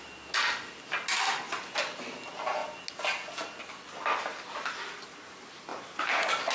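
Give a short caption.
Several short clinks and clatters of a small metal tin box and cables being picked up, handled and moved about on a tabletop.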